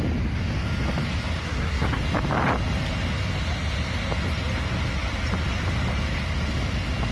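Wind rumbling on the microphone over the steady running of idling fire engines, with a short burst of noise about two seconds in.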